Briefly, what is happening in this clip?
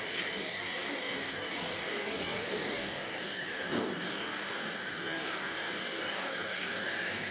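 Radio-controlled model bulldozers running, including a white Komatsu crawler dozer: a steady whine of small drive motors and gearboxes, rising and falling in pitch as they push sand.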